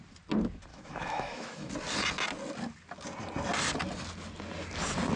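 Two sharp knocks about a second apart, then footsteps on very cold, hard-packed snow.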